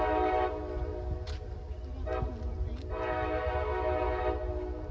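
Diesel locomotive air horn on the approaching CapeFlyer passenger train, sounding a chord of several tones. A long blast ends about a second in, a short blast comes at about two seconds, and another long blast runs from about three to four and a half seconds, over a low rumble.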